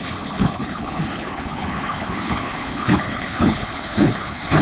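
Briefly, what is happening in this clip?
GWR 2884-class 2-8-0 steam locomotive 3802 pulling away from a standstill.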